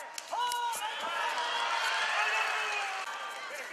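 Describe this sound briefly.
Several voices shouting over one another at ringside during a kickboxing bout, broken by a few sharp smacks of strikes landing.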